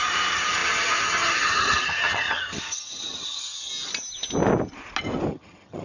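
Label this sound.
circular saw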